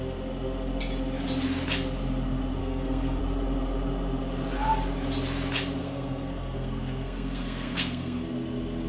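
A few light clinks of a metal spoon against a tin can over a steady low drone.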